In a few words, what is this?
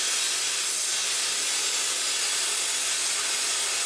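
cutting torch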